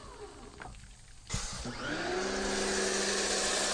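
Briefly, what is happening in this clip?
Electric pressure washer motor winding down with a falling whine and stopping.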